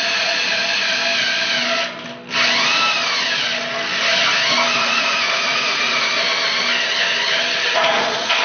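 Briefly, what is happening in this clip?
Corded drill driving a bimetal hole saw through the stainless steel wall of a brewing kettle, cutting a 1-1/4-inch element hole. The cut is a harsh screeching grind with squealing tones that wander up and down.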